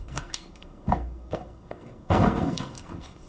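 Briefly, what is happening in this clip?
A cardboard box of Panini Revolution basketball cards being torn open and its foil-wrapped packs crinkling and rustling as they are pulled out and stacked, in irregular crackles with a few louder bursts.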